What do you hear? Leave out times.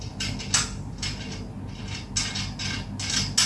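Hands working along a white rack's square bar.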